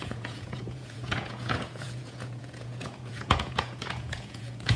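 A sheet of paper being folded by hand: faint rustling and creasing, with two sharp taps or creases in the second half, over a steady low hum.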